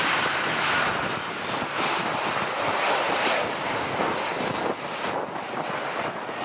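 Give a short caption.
Icelandair Boeing 767's twin jet engines as the airliner lands, flying past low and touching down.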